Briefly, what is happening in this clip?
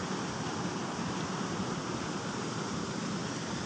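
Fast, turbulent river water rushing below a waterfall as a loud, steady wash of noise.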